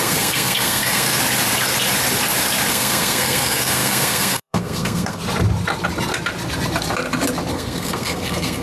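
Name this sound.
water tap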